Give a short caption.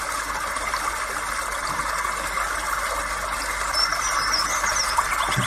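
Birdsong ambience of high chirps and short trills over a steady hiss.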